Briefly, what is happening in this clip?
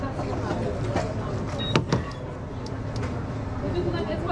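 Metal tongs clinking and scraping against a stainless steel frying pan as pasta in sauce is tossed.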